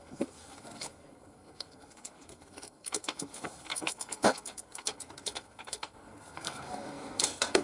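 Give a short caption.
Scattered knocks and clicks of a motorcycle radiator being set back in place.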